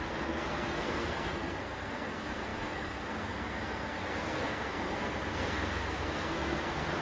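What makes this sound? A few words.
train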